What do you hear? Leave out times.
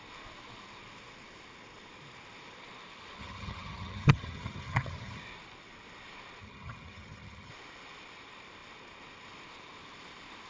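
Whitewater churning around a kayak sitting in a river hole: a steady hiss of foam and current.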